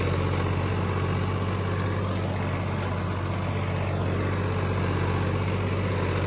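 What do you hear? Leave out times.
Farm tractor's diesel engine running at a steady speed, heard from the driver's seat as the tractor drives across a field.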